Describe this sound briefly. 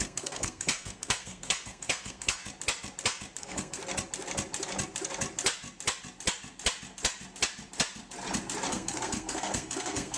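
3½ hp Goold, Shapley & Muir hit-and-miss gas engine running, with a fast, steady clatter of its valve gear.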